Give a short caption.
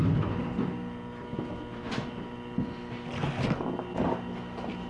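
Hunting gear being handled and loaded into a pickup truck bed: scattered knocks and thumps.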